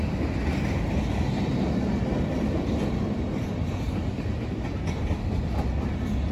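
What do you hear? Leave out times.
Manifest freight train's cars (tank cars, covered hoppers, boxcars) rolling past at a steady speed: a continuous rumble of steel wheels on rail with a clickety-clack over the rail joints.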